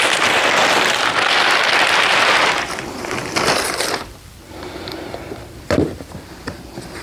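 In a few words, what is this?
bag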